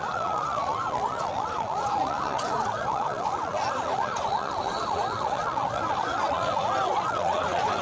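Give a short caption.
Sirens sounding continuously: a rapid yelping warble, with a slower wail that rises and falls over it now and then, against the general noise of a large crowd.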